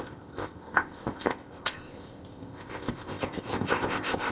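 Knife and fork clicking and scraping against a plastic cutting board as smoked beef ribs are sliced apart: a few sharp clicks in the first two seconds, then a quicker run of small clicks near the end.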